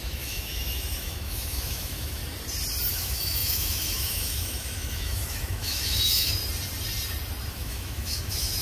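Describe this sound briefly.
Union Pacific double-stack intermodal train's container well cars rolling past: a steady low rumble of wheels on rail.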